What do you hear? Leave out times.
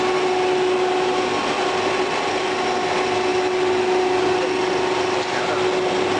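HDPE pipe extrusion line running: a steady mechanical whir from its motors and drives.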